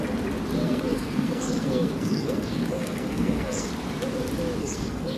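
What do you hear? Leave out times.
Garden birdsong: a pigeon cooing in short, repeated low phrases, with small birds chirping high above it over a steady background hiss.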